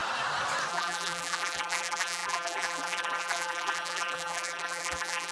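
Audience applauding and laughing at a punchline: steady, dense clapping with a few voices mixed in, easing slightly near the end.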